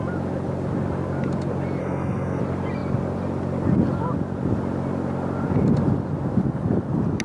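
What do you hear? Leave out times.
The lake freighter Tecumseh's engines running as it passes.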